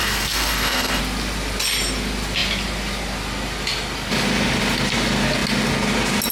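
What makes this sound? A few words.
hand tools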